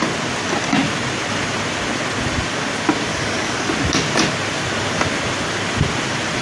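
Several sharp plastic clicks and knocks as a clear mixer jar is fitted and turned onto a Sumeet mixer-grinder's base, over a steady low hiss.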